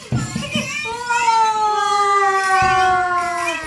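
A high voice holds one long, drawn-out exclamation for about three seconds, its pitch sliding slowly downward. It is preceded by a sudden thump near the start.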